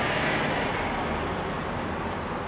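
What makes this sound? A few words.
car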